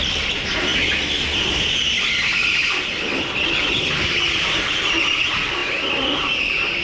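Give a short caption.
Rental go-kart running hard on a concrete indoor track, heard from its own onboard camera: steady motor and tyre noise through the corners, with no break.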